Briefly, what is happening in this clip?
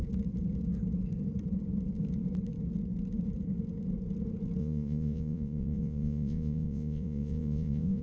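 Motor vehicle engine running at a steady cruising speed, a constant drone with a steady hum that holds unchanged throughout, picked up by a camera riding on the vehicle.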